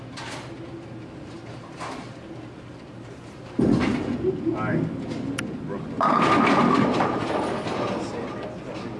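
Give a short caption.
Bowling ball thudding onto the lane and rolling.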